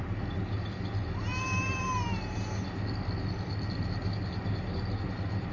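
A cat meows once, a single rising-then-falling call about one and a half seconds in, over a steady low rumble from the distant approaching train.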